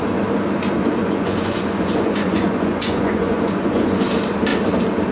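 Asparagus spears sizzling on a hot ridged char-grill pan, beside a pan of eggs simmering in water: a steady bubbling sizzle. A few light clicks of metal tongs against the pan come as the spears are turned, the clearest about two and a half seconds in.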